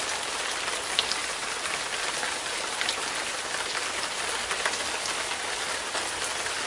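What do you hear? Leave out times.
Steady rain: a dense hiss of falling rain with scattered sharp drop ticks.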